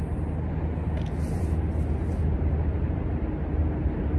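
Steady low outdoor rumble with no distinct events, and a faint steady hum in the second half.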